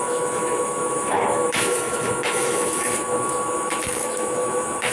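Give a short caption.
Electric arc welding on a metal railing.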